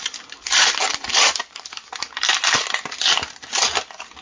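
Plastic wrapper of a Panini Super Mario trading-card pack being torn open and crinkled by hand, in several bursts of tearing and rustling that die away near the end.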